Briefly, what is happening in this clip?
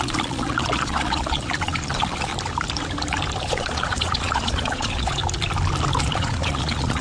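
Water trickling and spattering under a thin sheet of ice over rock, a steady run of fine drips and gurgles.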